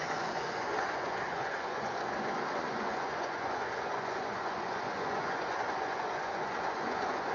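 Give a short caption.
Bachmann OO-gauge USA tank model locomotive running round the track with a train of eight coaches in tow, the wheels and coaches rolling steadily on the rails. It pulls the load easily at well under half power on the controller.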